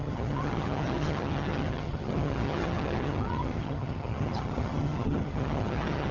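Wind buffeting the microphone over the steady rush of water along a sailboat's hull, the boat running downwind under spinnaker at about seven knots.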